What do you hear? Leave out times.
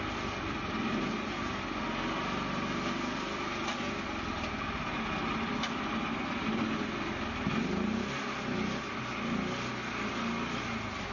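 Small engine of a homemade mini tractor running steadily, revving up and dropping back several times as the tractor, stuck in mud, strains to drive out.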